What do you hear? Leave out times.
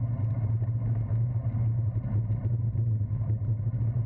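Loud, steady low rumble of road vibration and wind picked up by a handlebar-mounted GoPro Hero 2 on a bicycle riding through traffic on wet city streets. The sound is muffled, with little treble.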